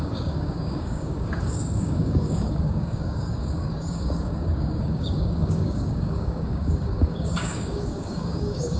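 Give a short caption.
Steady low background rumble with faint, short, high bird chirps now and then and a few soft clicks.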